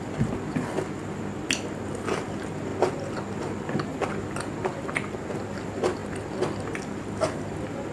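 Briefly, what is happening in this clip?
Close-up mouth sounds of someone eating rice mixed with scrambled egg by hand: chewing with many short, sharp smacks and clicks.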